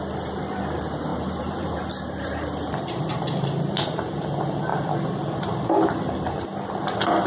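Milk and roasted rava simmering in a stainless steel pot on a low gas flame with a steady hiss. A steel ladle then knocks and clinks against the pot's side as it stirs, several sharp knocks from about five and a half seconds in.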